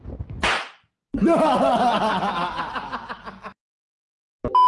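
A short hiss, then a person laughing for about two seconds, then a steady beep lasting about a second near the end.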